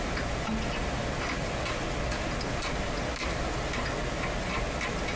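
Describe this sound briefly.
Small hand tool scraping wire ends clean inside a tube radio chassis, heard as irregular light clicks and scrapes at uneven spacing.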